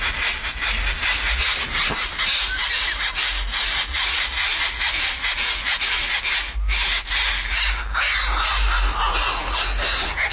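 Greater coucal nestlings begging with harsh rasping calls, a rapid run of several strokes a second, with a low rumble underneath.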